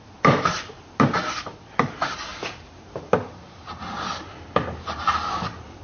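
Metal smoothing plane taking short strokes across the end grain of a dovetail joint, about one stroke a second, each a sharp bite followed by a brief hiss of shaving. The joint is being planed flush, and the strokes grow softer toward the end.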